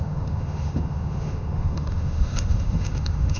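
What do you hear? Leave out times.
Wind rumbling on the microphone, with faint scattered clicks and rustles of fishing line being handled while a knot is tied onto a lure.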